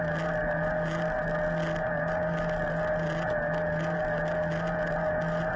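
Electric mountain bike's drive motor whining steadily under load in Turbo assist on a climb, with a lower hum that pulses in a regular rhythm and some tyre and wind noise.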